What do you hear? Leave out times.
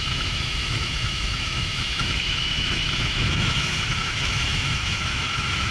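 Triumph Tiger 900's three-cylinder engine running under a rider on the move, heard over a dense steady rumble with a thin high whine on top.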